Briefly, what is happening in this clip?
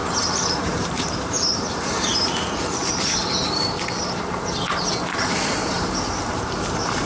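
A few light clicks and taps of a Honda CB400N's front brake caliper parts being handled and fitted together.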